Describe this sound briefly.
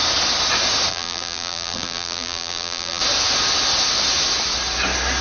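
Steady hiss of steam from a Harz narrow-gauge 2-10-2T steam tank locomotive, 99 7245, standing at a platform.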